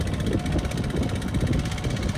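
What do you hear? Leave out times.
Single-cylinder diesel engine of a two-wheel walking tractor running in a rapid, steady chug while it hauls a loaded trailer of rice sacks through mud.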